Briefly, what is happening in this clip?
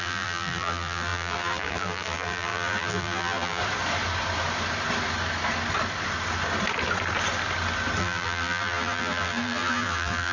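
Automated aluminum-tube laser marking machine running: a steady high whine over a low hum.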